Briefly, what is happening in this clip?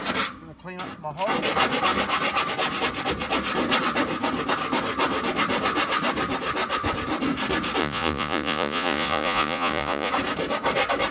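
Rasping and rubbing of a tool cleaning up burrs around freshly drilled bolt holes in a tank wall. It is nearly continuous.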